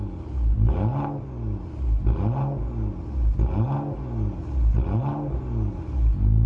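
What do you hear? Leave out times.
BMW 640i Gran Coupe's turbocharged straight-six running through a HE'ART aftermarket exhaust, heard at the tailpipes. It idles.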